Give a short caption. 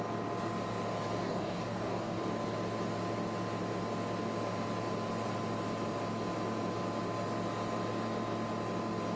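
Ultralight aircraft's engine and propeller running steadily at climb power just after takeoff, heard from inside the cockpit as a constant drone with a steady hum.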